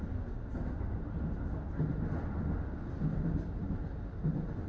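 Aonami Line electric train running between stations, heard from inside the rear cab: a steady rumble of wheels on rail with irregular stronger low pulses.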